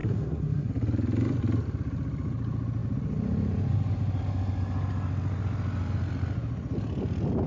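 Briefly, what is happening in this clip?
Quad bike (ATV) engines running and revving over loose sand. The engine note swells and falls as the throttle is worked.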